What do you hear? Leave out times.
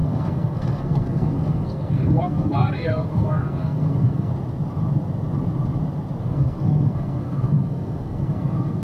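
Steady low drone of engine and road noise inside a truck cab at highway speed, with faint speech now and then.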